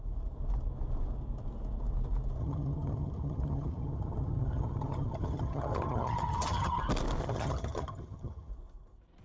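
Dashcam audio of a car driving: loud, steady road and engine rumble, with a loud screech and sharp clattering clicks from about five to seven and a half seconds in.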